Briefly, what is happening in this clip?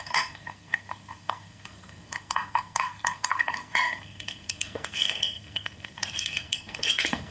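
Small steel parts clinking, rattling and scraping in the hand as a stainless-steel brick-tie rod is worked through a steel stovepipe collar and turned against its butterfly damper disc. Irregular bursts of clinks with short pauses, and one louder metal knock late on.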